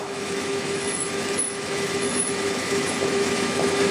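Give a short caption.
Cricket bowling machine's electric motor running steadily with a strong hum.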